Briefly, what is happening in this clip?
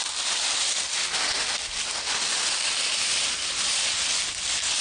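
Dry fallen leaves crunching and rustling without a break as schipperke puppies scamper and tussle through them, in many quick crackles.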